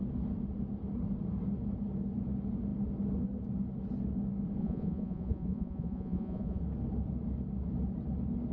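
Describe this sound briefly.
Steady low rumble and hum inside the cabin of a Shinkansen bullet train running at speed.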